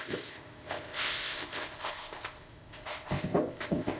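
Molded foam packaging block being pulled out of a cardboard box: foam scraping and rubbing against the cardboard, with a few light knocks from the box being handled.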